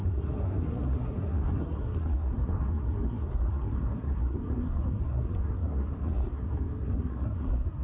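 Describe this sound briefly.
Steady low rumble of a car driving, heard from inside the cabin.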